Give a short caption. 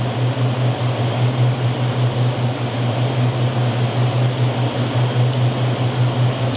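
Steady mechanical hum with an even rushing noise, like a fan or air-handling unit running.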